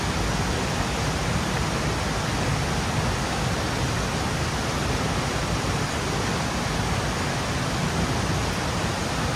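Steady rushing of a mountain river, an even noise with no breaks.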